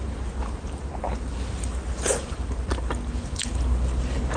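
A person eating with her fingers close to the microphone, with soft chewing and wet mouth clicks and one sharper click about three and a half seconds in.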